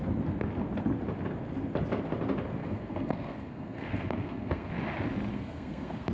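Many fireworks going off at once, a steady rumble of overlapping booms and pops. Sharper single bangs stand out, the loudest near the end, with a short hiss a little past halfway.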